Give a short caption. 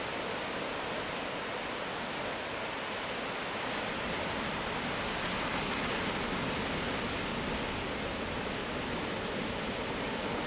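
Ocean surf breaking on a rocky shore.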